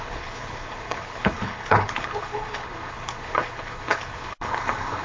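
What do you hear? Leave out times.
Slices of SPAM sizzling in oil in a cast-iron skillet, with a metal spatula clicking and scraping against the pan as the slices are moved and turned.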